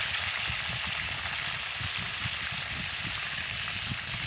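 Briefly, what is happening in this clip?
Pieces of fish deep-frying in hot oil in a two-handled wok (karahi): a steady, dense sizzle with fine crackling.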